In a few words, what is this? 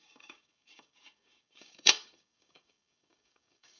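drill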